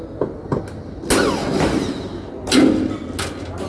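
Cordless drill driver run in two short bursts on the grille screws of a speaker cabinet, its pitch falling away each time the trigger is let go, with a few light clicks of the bit and screws between.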